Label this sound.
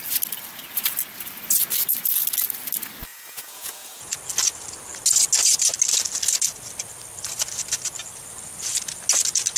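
sander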